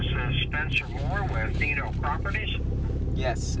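Talking over the steady low rumble of a Ford Mustang, heard from inside its cabin.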